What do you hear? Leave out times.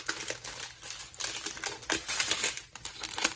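Small clear plastic bags of diamond-painting drills crinkling and rustling as they are handled and sorted, in quick irregular crackles.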